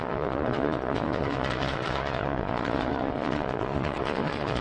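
Roller coaster train climbing a chain lift hill: a steady mechanical clatter with a rapid run of clicks from the lift chain and anti-rollback ratchet.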